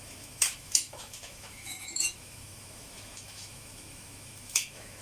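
About five scattered light clinks on empty glass jars as dill heads are put into them one at a time, with quiet in between.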